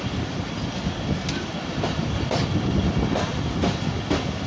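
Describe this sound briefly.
Millat Express passenger coach running along the track.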